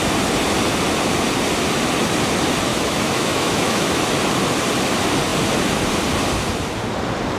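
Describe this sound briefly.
Steady rushing of the Danube's river water.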